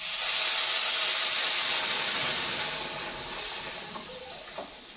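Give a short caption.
Water poured from a kettle into a pot of fried rice and spaghetti.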